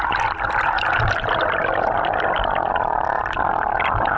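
Water heard through an action camera at and below the surface: a steady rushing, bubbling wash with many small crackling clicks as a snorkeler dives beside it.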